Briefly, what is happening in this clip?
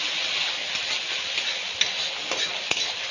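Onion and garlic-leaf paste frying in oil in an aluminium kadai, sizzling steadily while a spatula stirs and scrapes it, with scattered clicks of the spatula against the pan.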